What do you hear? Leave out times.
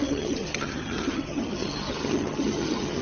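Several domestic homing pigeons cooing in a loft, low rolling coos repeating and overlapping one another.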